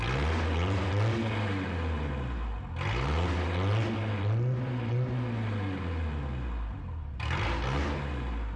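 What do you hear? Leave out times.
Toyota Corolla diesel engine idling steadily.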